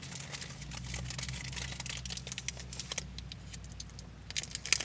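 Cardboard snack box and plastic candy-bar wrapper rustling and clicking as a bar is pulled out of the box and handled, with a low steady hum beneath.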